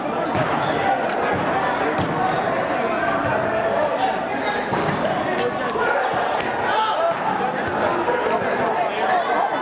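Rubber dodgeballs being thrown, bouncing and thudding on a hardwood gym floor: a scatter of sharp knocks, with players' voices and shouts echoing in a large gym.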